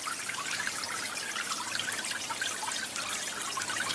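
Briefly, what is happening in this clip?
Steady trickle of running water into a small garden pond, a fine, even splashing patter.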